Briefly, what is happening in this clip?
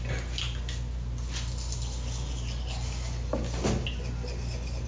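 Toothbrush scrubbing teeth, faint, with a few brief louder scrapes and rustles, over the steady low hum of a bathroom exhaust fan.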